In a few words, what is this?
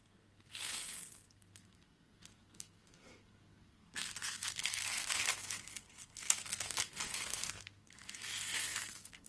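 plastic bag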